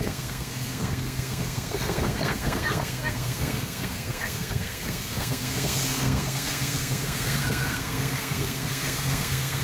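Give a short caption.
A motorboat running at speed on a river.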